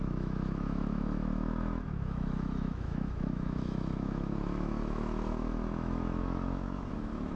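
KTM motorcycle's single-cylinder engine running steadily while riding at low speed, heard from the rider's seat. Its note dips briefly about one and a half to two and a half seconds in.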